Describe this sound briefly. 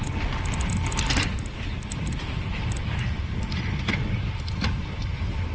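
Wind buffeting a road bike's handlebar-mounted action camera at race speed: a loud, steady low rumble with tyre noise.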